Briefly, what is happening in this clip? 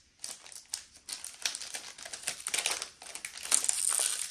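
Foil wrapper of a Polaroid Color 600 film pack crinkling and tearing as it is opened by hand.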